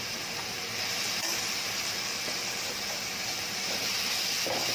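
Sliced onions sizzling in hot oil, with one sharp click about one and a half seconds in. Near the end a spatula starts stirring, scraping the onions around the pan and the sizzle grows louder.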